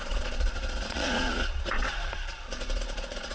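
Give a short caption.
Dirt bike engine running and revving up and down over rough ground, with sharp knocks and clatter from the bike over rocks.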